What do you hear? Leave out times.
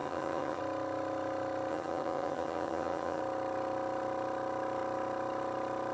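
Electric vacuum pump for the brake booster running: after a short stutter as its turn-on wire is touched to the battery, it settles into a loud steady hum and whine that holds unchanged.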